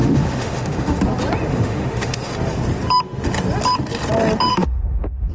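Checkout barcode scanner beeping three times, about two thirds of a second apart, amid voices and store noise. About four and a half seconds in, the sound cuts to the low, steady rumble of a moving car's interior.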